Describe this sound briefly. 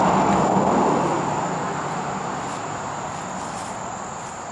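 Small single-cylinder-class lawn tractor engine.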